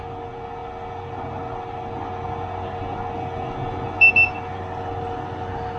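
Two short high beeps in quick succession about three and a half seconds in, from a handheld infrared thermometer, over a steady hum with a couple of steady tones from the running cooling setup.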